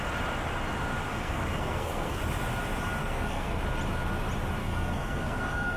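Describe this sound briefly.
Steady outdoor ambience dominated by the low rumble of vehicle traffic.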